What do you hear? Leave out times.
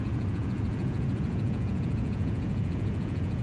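Helicopter in flight heard from inside the cabin: a loud, steady low-pitched rumble of rotor and engine.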